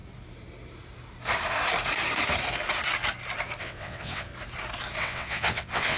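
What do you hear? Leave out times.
Handling noises from a stick of chalk pastel and an egg carton: a few clicks and taps, a short quiet gap.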